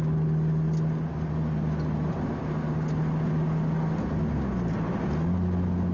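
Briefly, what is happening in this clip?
Lotus Elise 111R's 1.8-litre four-cylinder engine at road speed, heard inside the car over tyre and wind noise.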